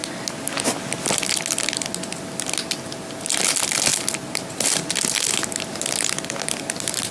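Clear plastic packaging crinkling as fingers press and shift it, in scattered crackles that become busier about three and a half seconds in and louder near the end.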